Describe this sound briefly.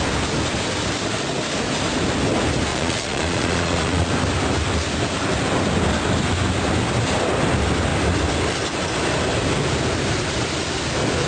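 A BNSF double-stack intermodal freight train rolls past close by at speed. Its container cars' steel wheels make a steady, loud rumble on the rails.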